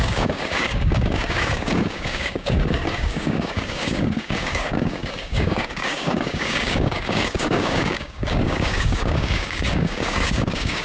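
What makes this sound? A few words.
skis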